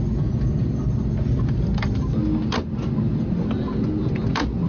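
Steady low rumble inside an airliner cabin during boarding, with two sharp knocks of overhead luggage bin doors being shut, the first near the middle and the second about two seconds later.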